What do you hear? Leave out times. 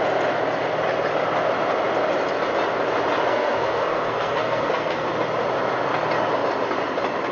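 Long diesel-hauled container freight train rolling past.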